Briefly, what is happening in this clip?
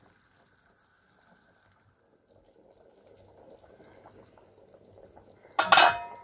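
Cow's-feet stew (kocha) bubbling quietly in a large metal pot.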